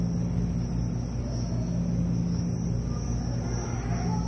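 Steady low background hum with a faint, high, insect-like chirring throughout.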